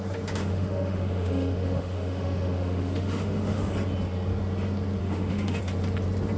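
Engine of machinery levelling stone, running steadily with a constant low hum, with scattered light knocks and clatters.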